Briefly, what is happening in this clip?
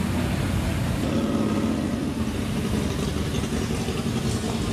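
Ford Super Duty dually pickup's engine running at low revs as the truck rolls slowly forward, a steady low rumble.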